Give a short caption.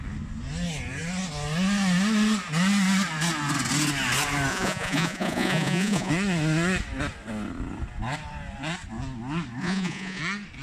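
Dirt bike engines revving up and down repeatedly as the motocross bikes accelerate and shift along a sandy track.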